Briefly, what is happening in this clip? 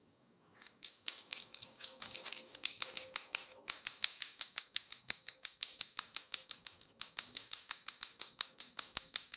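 Small metal massage tools, a pin and a pen, clicked and tapped together close to the microphone.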